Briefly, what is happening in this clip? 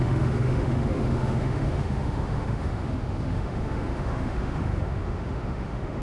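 Steady street traffic of motorbikes and cars running close by.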